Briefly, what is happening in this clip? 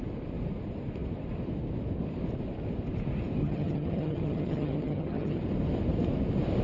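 Wind rush and rolling rumble of a mountain bike descending a gravel downhill trail at speed, picked up on a GoPro's microphone.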